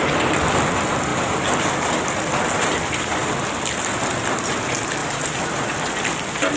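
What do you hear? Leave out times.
Steady rain falling on a wet concrete rooftop.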